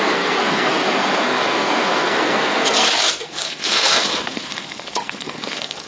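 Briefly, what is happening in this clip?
Steady rush of flowing river water, stepping slightly up and down in level a few times.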